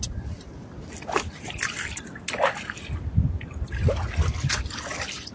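Small irregular splashes and trickling water: fish thrashing in a keepnet in shallow river water.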